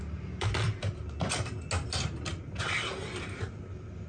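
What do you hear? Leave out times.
Steel parts of a Vogels TVM 5845 TV wall mount being handled and set down on a wooden floor: scattered clinks and knocks of metal on metal and on the floorboards.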